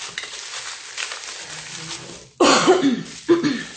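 Bubble wrap rustling softly as an item is unwrapped. About two and a half seconds in, a person coughs loudly twice.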